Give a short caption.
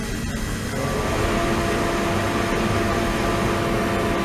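Flowing-water ultrasonic cleaning rig: water running into a tank under a steady machine whine made of several held tones.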